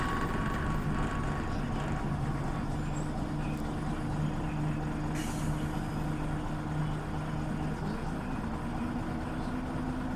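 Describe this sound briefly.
Scania OmniLink CL94UB city bus running steadily, its engine giving an even low hum.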